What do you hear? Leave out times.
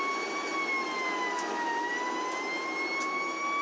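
Fire apparatus siren in a slow wail.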